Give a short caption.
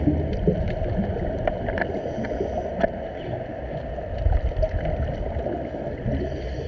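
Underwater bubbling and gurgling while the cutting torch is idle.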